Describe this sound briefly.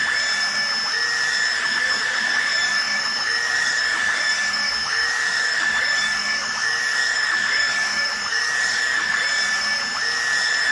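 UV flatbed printer running: the print-head carriage shuttles back and forth.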